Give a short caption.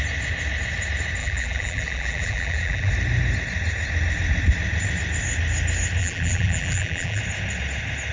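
Electric drive motor and gearbox of a radio-controlled scale Unimog truck whining steadily as it crawls slowly.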